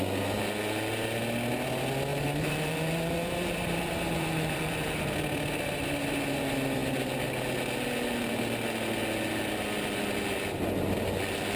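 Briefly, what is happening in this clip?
Rotax two-stroke kart engine at racing speed. Its pitch climbs steadily on the straights and drops sharply each time the driver lifts off for a corner, several times over.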